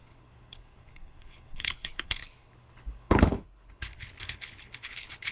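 Hand tools and wire being handled on a desk: a few sharp clicks about two seconds in, one louder thunk about three and a half seconds in, then a run of quick light clicks.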